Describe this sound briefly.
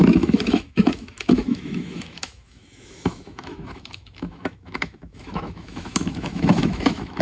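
Hard plastic kit parts and packaging being handled and snipped free: irregular clicks, snaps and crinkling, in short bursts.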